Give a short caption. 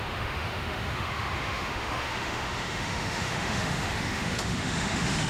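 Airbus A320-family jet airliner landing.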